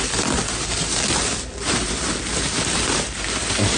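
Bubble wrap and plastic sheeting crinkling and rustling as hands pull it back, in irregular crackly bursts that are loudest in the first second and a half.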